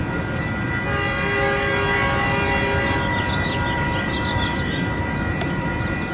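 Distant locomotive horn sounding a long chord of several steady notes as a commuter train approaches, with a few short bird chirps about halfway through.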